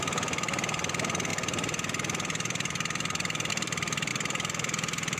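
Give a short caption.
Small inboard boat engine running steadily at an even speed, driving the wooden boat along.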